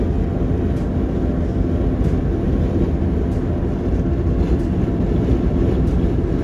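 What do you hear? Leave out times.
Steady low road rumble heard from inside a car cruising at highway speed: tyre and engine noise with a faint steady drone.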